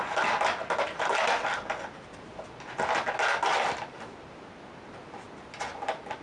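A cat chewing and pawing at a small object on the floor, making a crackling, clicking rattle in three bursts, the last one fainter.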